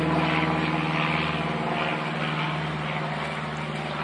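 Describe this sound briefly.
A distant engine droning as it passes.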